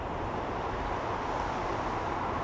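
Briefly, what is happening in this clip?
De Havilland Dash 8-400 turboprop engines and propellers at takeoff power, a steady rushing drone as the aircraft rolls and lifts off.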